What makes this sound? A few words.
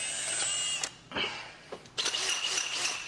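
power drill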